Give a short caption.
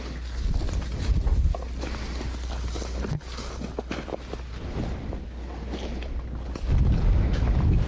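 Footsteps on dry leaf litter and brush, with rustling of vegetation as several people walk through undergrowth, the steps coming irregularly.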